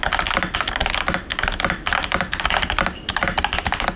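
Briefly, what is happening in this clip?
Fast typing on a Gamakay LK67 65% mechanical keyboard with Gateron Pro Yellow linear switches, an aluminium plate and a PE foam mod: a dense run of keystrokes with a top-out clack on the upstroke, which the owner puts down to the Pro Yellows.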